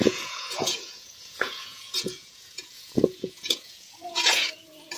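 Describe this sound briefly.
Metal spoon stirring chopped raw mango pickle in a clay pot, knocking and clinking against the pot.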